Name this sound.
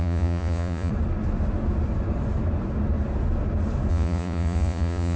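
car interior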